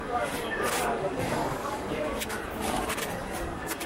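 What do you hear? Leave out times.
Indistinct voices of people talking around the camera.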